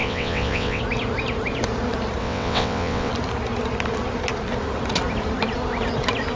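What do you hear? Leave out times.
A mass of honeybees from a cut-out colony buzzing in a steady hum, with scattered small clicks and knocks from handling the frame and comb.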